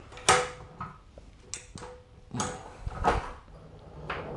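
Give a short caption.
A 1956 Blackhawk aluminium-bodied floor jack being pulled and rolled across a concrete floor.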